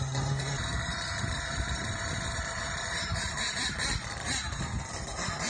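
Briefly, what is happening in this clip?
Small nitro (glow-fuel) two-stroke engine of an RC monster truck converted from electric to nitro.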